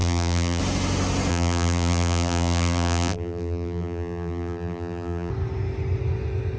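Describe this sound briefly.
John Deere combine harvesting soybeans, heard from inside the cab: a steady engine and machinery hum.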